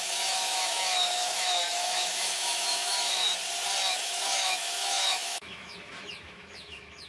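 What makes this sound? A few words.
angle grinder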